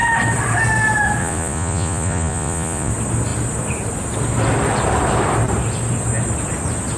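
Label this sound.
rooster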